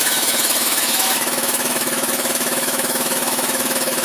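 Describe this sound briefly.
Engine-driven circular sawmill running steadily as a long wooden plank is fed through its large blade, the saw ripping along the board.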